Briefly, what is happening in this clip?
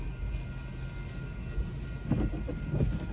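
Railroad crossing warning bell ringing steadily over a low rumble of wind and rain.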